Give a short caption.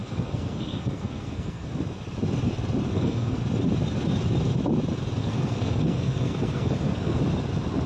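Motor vehicle engine sound with a steady low hum.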